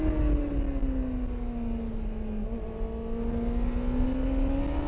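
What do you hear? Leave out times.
Honda CBR600RR sportbike's inline-four engine heard on board at track speed, its pitch rising and falling as the rider works the throttle through the corners.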